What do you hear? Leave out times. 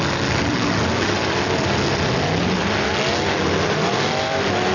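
Several demolition-derby pickup truck engines revving together, their pitches rising and falling over one another as the trucks drive and push in the arena.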